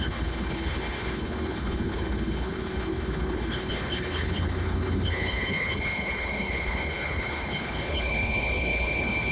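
Spindle of a 2004 Haas TM-1 CNC vertical mill running over a low hum, its whine rising in pitch in several steps as the spindle speed is raised toward its 4,000 RPM maximum.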